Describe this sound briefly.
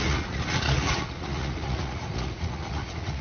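Engine of a small utility truck that tows chair trailers, running close by.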